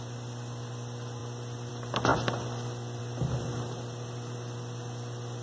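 Steady low electrical mains hum, with two faint clicks a little over two seconds in.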